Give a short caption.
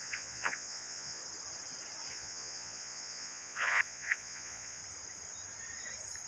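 A steady, high-pitched chorus of insects trilling in the woodland.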